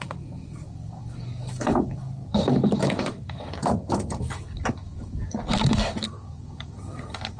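Knocks, clicks and rustles of a bike helmet and its camera mount being handled and fitted right against the microphone, the loudest knocks coming about one and a half, two and a half and five and a half seconds in.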